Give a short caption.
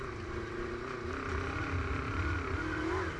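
Dune buggy's Suzuki 600 motorcycle engine revving hard up and down as it is driven along a rough grass track, with wind buffeting on the microphone.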